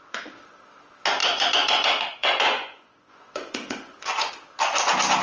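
Hand-squeezed stainless steel flour sifter being worked, its handle and agitator mechanism clicking rapidly in three bursts as flour sifts through the mesh into a bowl.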